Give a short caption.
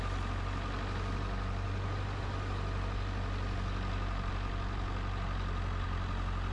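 Longtail boat's engine running steadily underway, a loud, constant drone.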